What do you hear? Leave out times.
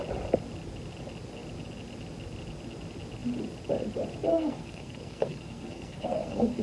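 Plastic knocks and clicks from a Bright Starts baby swing's seat being handled and fitted onto its frame.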